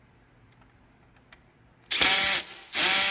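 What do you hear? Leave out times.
Power drill driving screws home in four short trigger bursts.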